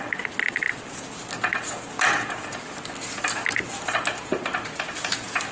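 Light clicking and rattling in short quick clusters as a manometer's rubber tube is pushed and worked onto the pressure port of a water heater's gas control valve, with one sharper click about one and a half seconds in.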